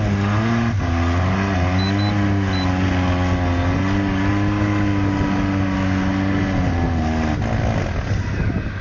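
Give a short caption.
Suzuki SJ 4x4's engine revving under load as the stuck jeep climbs out of a muddy gully under tow.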